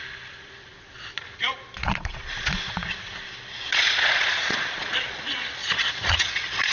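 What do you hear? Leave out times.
Ice hockey skate blades scraping and carving across rink ice in swelling and fading hisses, with scattered sharp clacks of sticks and pucks.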